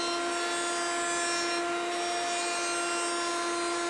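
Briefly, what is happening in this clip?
Delta ShopMaster benchtop jointer running with a steady high whine, its cutterhead planing the edge of a board as it is fed across the tables against the fence.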